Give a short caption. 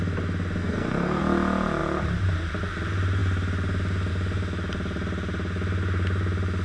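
Motorcycle engine running steadily while riding on a wet, flooded road, with a few short louder rushes of noise.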